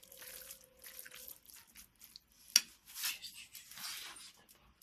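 A spoon stirring raw minced meat with diced onion in a glass bowl: soft, wet stirring and scraping noises, with one sharp clink of the spoon against the glass a little under three seconds in.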